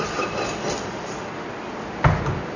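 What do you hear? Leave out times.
Wooden spatula scraping thick cooked rice-rava dough out of a stainless steel frying pan into a steel plate, with rattling and faint metallic ringing.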